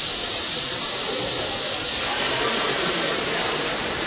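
Steam hissing steadily from a steam pumping engine, easing off slightly near the end.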